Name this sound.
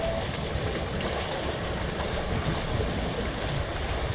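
floodwater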